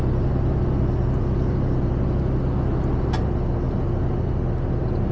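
Mercedes-Benz Actros truck cruising at motorway speed, heard from inside the cab: a steady engine drone with tyre and road noise. One light click about three seconds in.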